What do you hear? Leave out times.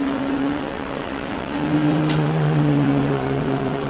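Trolleybus heard from inside at the front in heavy rain: the electric traction equipment whines on several steady tones over road and rain noise.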